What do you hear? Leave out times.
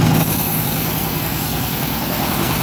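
Homemade engine-driven bandsaw mill running with its blade sawing through a teak log.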